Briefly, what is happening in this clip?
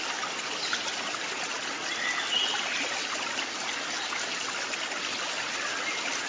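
Steady rushing of a flowing stream, an even water ambience laid over the picture, with now and then a short faint high chirp.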